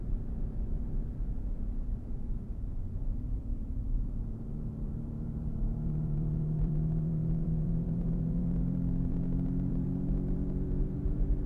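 Audi S3 8VA's turbocharged 2.0-litre four-cylinder engine heard from inside the cabin over a steady low road and tyre rumble. From about halfway the engine note climbs steadily in pitch as the car accelerates hard.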